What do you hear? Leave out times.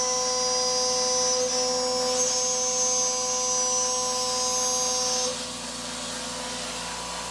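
CNC mill's endmill cutting aluminium plate: a steady high-pitched machining whine made of several fixed tones over a hiss.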